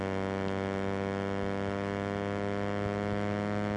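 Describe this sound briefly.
Suzuki GSX-R150's single-cylinder engine held at high revs near top speed, a steady note whose pitch creeps slowly upward.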